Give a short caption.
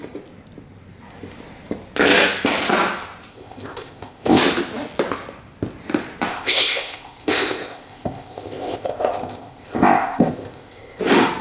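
Chunky platform-soled leather boots stomping and grinding on the broken pieces of a model car.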